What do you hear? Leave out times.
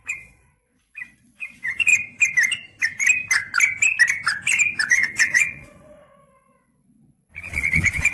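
Yellow-vented bulbul singing a long, rapid run of chattering, bubbly notes.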